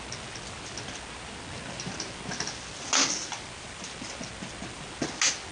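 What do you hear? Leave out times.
Occasional sharp clicks and knocks from oil-painting tools being handled, with brush handles and tools knocking against the easel and the cluttered paint table.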